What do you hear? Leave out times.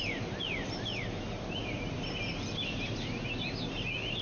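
Pre-dawn chorus of many songbirds singing at once.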